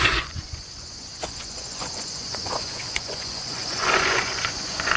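A steady, high-pitched chorus of insects trilling. Over it come handling noises: a loud rustle right at the start, then scattered clicks and rattles as a coffee can of dried bean seeds is handled.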